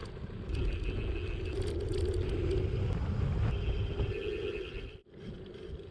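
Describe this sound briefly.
Gravel bike rolling along a gravel road: steady tyre rumble and frame and camera-mount vibration.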